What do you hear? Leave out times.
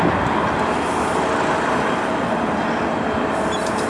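Steady rumble of the aircraft carrier HMS Illustrious passing close by.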